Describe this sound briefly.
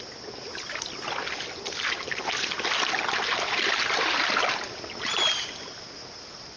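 Rubber boot-foot waders sloshing through shallow river water as an angler wades a few steps.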